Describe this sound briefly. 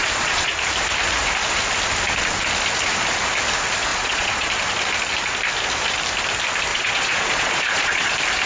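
Hail and heavy rain pelting a roof and garden: a dense, steady hiss peppered with many small sharp ticks.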